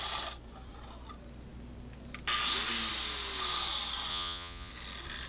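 A thin cutoff wheel on a 6-inch Metabo angle grinder cutting through stainless steel pipe: a fairly quiet, high hissing rasp. It breaks off about half a second in and comes back about two and a half seconds in for about two seconds.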